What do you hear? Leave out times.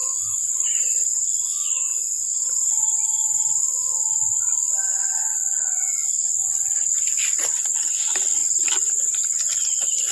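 A steady high-pitched insect drone, with several birds chirping and whistling over it for the first two-thirds. A few soft clicks or rustles follow later on.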